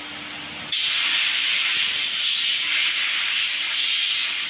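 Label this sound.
hiss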